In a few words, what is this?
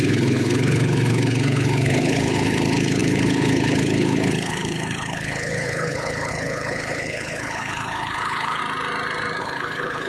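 boat engine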